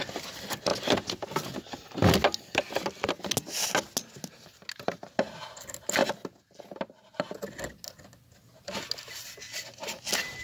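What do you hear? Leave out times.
Irregular metallic clicks and rattles of jumper-cable clamps being handled and clipped on under the hood.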